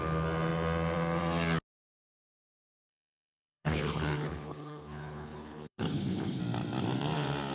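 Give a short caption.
Two tuned single-cylinder four-stroke underbone motorcycles drag racing, a Honda XRM125 with a 57 mm bore and racing cam against a 56 mm big-valve bike, their engines revving hard with the pitch climbing and dropping back at each gear change. The sound jumps abruptly between runs.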